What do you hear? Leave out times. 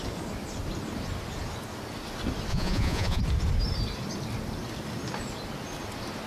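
Outdoor background with small birds chirping now and then.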